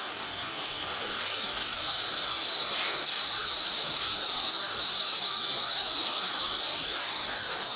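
A steady outdoor background hiss with no distinct events, apart from one faint tick about three seconds in.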